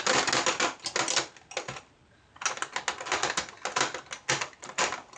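Small clear plastic diamond-painting bead jars clicking and clattering against each other and the plastic drawer as they are fitted in by hand: quick runs of light clicks, with a short pause about two seconds in.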